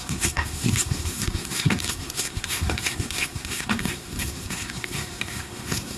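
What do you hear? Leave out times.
A blue plastic threaded tensioner turned by hand: the knurled nut is screwed along the threaded shaft, making faint, irregular plastic clicks and rubbing.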